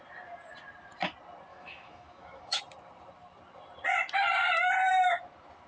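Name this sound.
rooster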